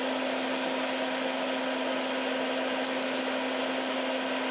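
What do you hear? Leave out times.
Hakko smoke absorber (soldering fume extractor) fan running steadily: a constant whir with a steady low hum.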